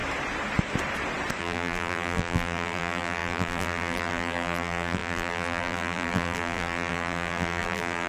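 Steady rushing hiss of a metro station's ambient noise, with soft low thuds about once a second from the footsteps of someone walking.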